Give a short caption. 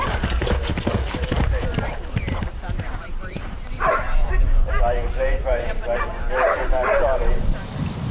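A horse galloping cross-country, its hooves drumming on the ground.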